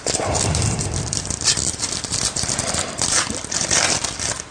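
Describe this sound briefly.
A foil trading-card pack wrapper being torn open and crinkled by hand.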